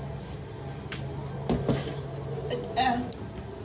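Insects chirring in a steady, unbroken high-pitched drone, like crickets in summer, with a single sharp knock about halfway through and a brief voice near the end.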